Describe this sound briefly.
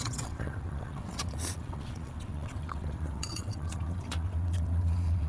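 Rice noodles slurped and spoons clinking and scraping against glass bowls, in a string of short sharp clicks and a few longer slurps.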